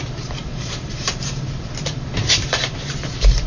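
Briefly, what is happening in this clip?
Scattered, irregular light clicks and small handling sounds over a steady low hum.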